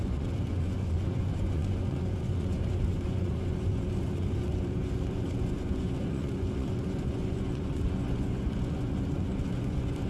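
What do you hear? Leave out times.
Steady road and engine noise heard from inside a car cruising at motorway speed on wet asphalt, a continuous low rumble of tyres and engine.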